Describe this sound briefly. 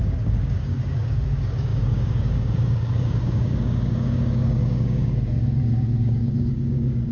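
Classic and custom hot rods driving slowly past one after another, their engines running at low speed.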